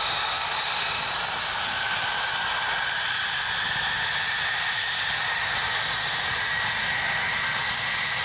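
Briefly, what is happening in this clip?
Two F-35A Lightning II fighters taxiing, their single Pratt & Whitney F135 turbofans at taxi power.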